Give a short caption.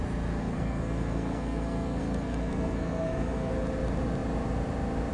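New York City subway R62A train with a steady low rumble and hum of its running equipment.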